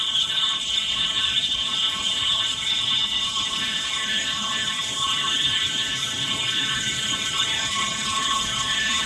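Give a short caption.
Space Age fire alarm horns sounding continuously during an alarm test.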